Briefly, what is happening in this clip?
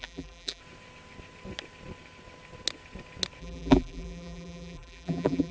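Computer mouse clicks, single sharp clicks scattered through.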